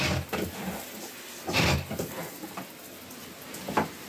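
Knapsack pressure sprayer spraying insecticide for bedbugs onto wooden bed slats: a steady hiss with two louder bursts about a second and a half apart, and a sharp click near the end.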